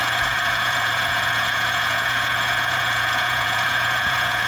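Metal fidget spinner spinning on its bearing, giving a steady, even whirring hum.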